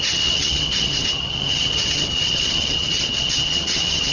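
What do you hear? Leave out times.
A continuous high insect trill, like a cricket's, held at one steady pitch throughout, over scattered crackling rustles.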